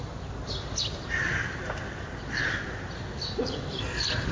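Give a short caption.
Outdoor birdsong: small birds chirping in short high notes again and again.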